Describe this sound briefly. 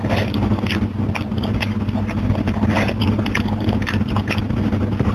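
Close-miked chewing and crunching of crispy fried fish (kriuk ketulang) with sambal, eaten by hand. Sharp crunchy clicks come at irregular intervals over a faint steady low hum.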